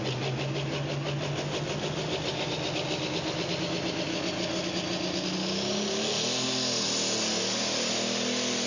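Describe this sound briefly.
John Deere pro stock pulling tractor's turbocharged diesel engine running flat out under load as it drags a weight-transfer sled.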